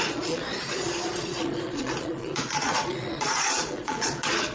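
Wooden spatula scraping and stirring thick curry gravy in a pan as cashew paste is mixed in, in irregular strokes. The loudest scrapes come about three and a half seconds in.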